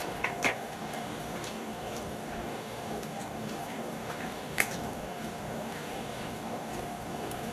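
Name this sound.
raw fish handling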